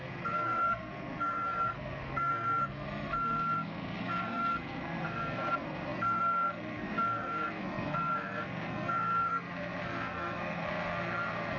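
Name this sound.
back-up alarm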